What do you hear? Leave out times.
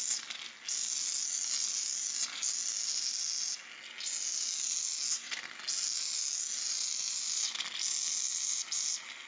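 Aerosol can of shaving foam spraying.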